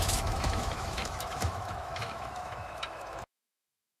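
Fading tail of a promo trailer's soundtrack: a low rumble with a few held tones and scattered sharp clicks, steadily dying away, then cut off abruptly to silence about three and a half seconds in.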